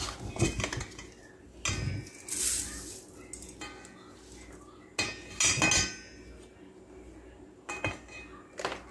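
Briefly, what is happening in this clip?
Stainless-steel sieve, mixing bowls and a coffee grinder's cup clinking and knocking together as ground corn is emptied into the sieve: a string of separate clinks with gaps between.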